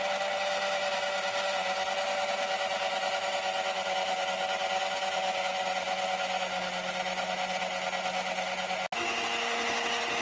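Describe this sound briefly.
Electric hand mixer running steadily, its twin metal beaters whipping egg whites in a glass bowl toward stiff peaks.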